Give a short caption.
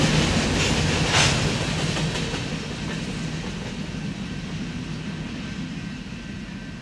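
Empty covered grain hopper cars of a freight train rolling past, wheels clattering over the rail joints with a few sharp clacks.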